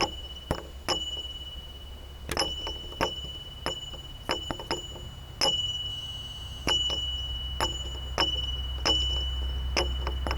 Morasko Nature Reserve - washer
a sound of a metal washer nailed to a wooden pole i found in the forest (sony d50)
24 September 2015, 12:52